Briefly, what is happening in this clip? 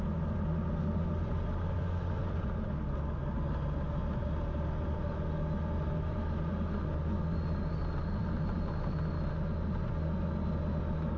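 Motorcycle engine running at a steady, unchanging speed, with a deep, even drone.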